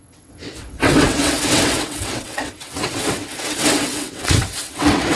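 Short straw hand broom sweeping a packed-earth floor: a run of scratchy brushing strokes that starts about half a second in, with one sharp knock near the end.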